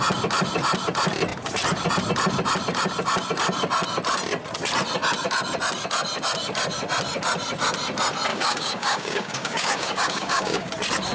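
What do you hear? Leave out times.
Spence 10 hp stationary engine running.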